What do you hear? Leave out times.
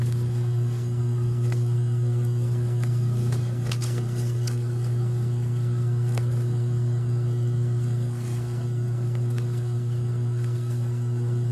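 A steady low hum, with a few faint clicks from fabric and tape being handled.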